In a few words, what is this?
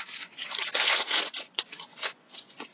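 foil wrapper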